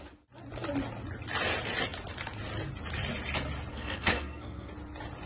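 Wrapping paper rustling and crinkling as a present is unwrapped by hand, in irregular handling noises with a few sharper crackles, over a faint steady hum.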